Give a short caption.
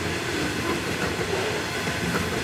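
Loaded coal train of steel bogie hopper wagons rolling steadily past close by, the wheels rumbling and clattering on the rails.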